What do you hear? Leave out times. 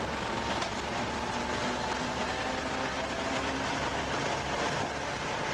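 Soviet multi-section diesel locomotives rumbling past at close range, engines running and wheels clacking over the rail joints.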